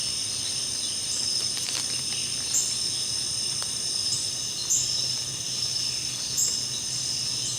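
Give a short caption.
Steady high-pitched chorus of insects, cricket-like.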